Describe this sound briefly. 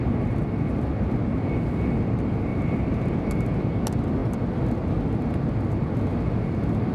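Steady rumble of a 700 Series Shinkansen running at high speed, heard from inside the passenger cabin, with a faint steady high whine over it.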